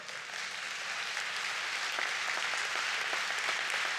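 Audience applauding, a dense patter of many hands clapping that swells over the first couple of seconds and then holds steady.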